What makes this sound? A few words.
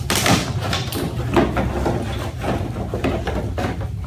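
plastic bottles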